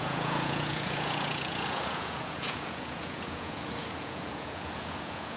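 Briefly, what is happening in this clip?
Steady background traffic noise.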